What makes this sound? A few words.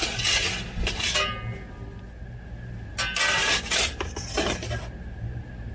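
pizza peel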